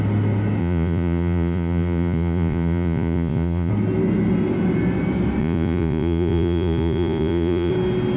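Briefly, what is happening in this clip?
Cabin noise of a Fokker 100 slowing after landing, its rear-mounted Rolls-Royce Tay turbofans running with a steady low hum and several thin high whines.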